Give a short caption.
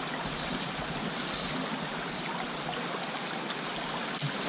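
Shallow river flowing over a gravel run, a steady rippling wash of water. A few short sharp clicks sound over it.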